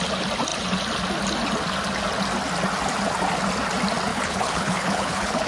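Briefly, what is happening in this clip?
A small river flowing: a steady rushing and trickling of running water.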